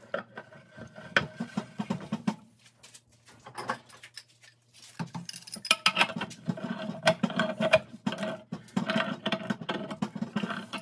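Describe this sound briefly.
Black iron gas pipe being screwed into a cast iron floor flange by hand and with a pipe wrench: metal threads grinding, the wrench clicking and scraping on the pipe in many small metallic clicks.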